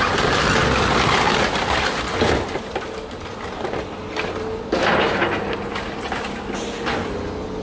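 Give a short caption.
A Caterpillar excavator's scrap grapple crushing a Mercedes-Benz SLS AMG's body: a string of crunches and bangs of bending sheet metal.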